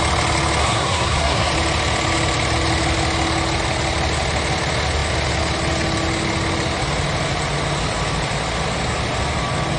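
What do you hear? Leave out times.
Scania R tractor unit's Euro 6 diesel engine idling steadily.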